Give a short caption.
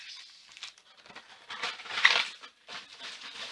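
Packaging of a 2020 Panini Prizm Football hobby box crinkling and rustling as the box is opened and its wrapped card packs are handled and stacked, in irregular bursts.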